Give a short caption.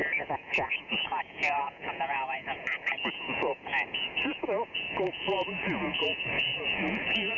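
Lower-sideband receiver audio from a Kenwood TS-590 HF transceiver on the 40 m band being tuned across busy frequencies. It gives garbled, overlapping voices of other stations and band noise.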